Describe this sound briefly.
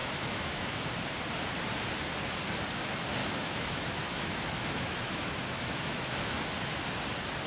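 Steady rushing of a large waterfall on the Genesee River, heard from the top of the falls.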